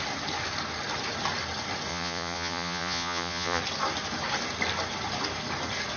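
A bathtub faucet runs full, its stream pouring steadily into a tub already filled with water.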